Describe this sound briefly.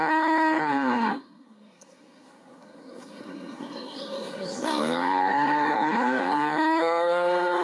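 A bovine lowing: four moos.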